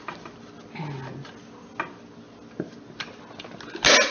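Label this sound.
staple gun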